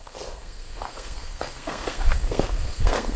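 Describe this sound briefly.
Irregular soft scuffs and rustles of leather and thread being handled as a lock-stitch awl's needle is worked through the leather.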